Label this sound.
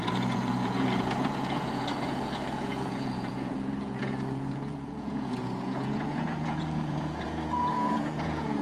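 skid-steer loader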